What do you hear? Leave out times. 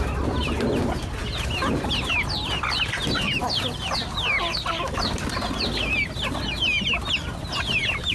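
A flock of chickens clucking in a farmyard, with a steady stream of short, high falling chirps throughout.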